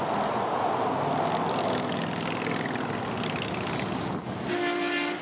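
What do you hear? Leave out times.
Steady highway traffic noise from cars, trucks and motorcycles passing.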